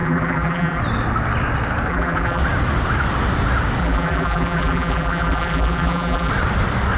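A bird calling in a long series of short notes, about two a second, over a steady rushing outdoor background.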